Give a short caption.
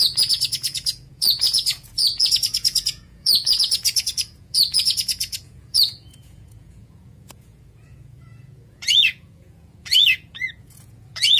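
Male long-tailed shrike (cendet) in breeding condition calling: a run of sharp repeated notes.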